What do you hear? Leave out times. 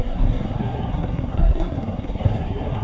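Motorcycle engine running steadily on a rough dirt trail, heard muffled through a microphone clipped inside the rider's helmet. Scattered clicks and rattles from the bike going over bumps.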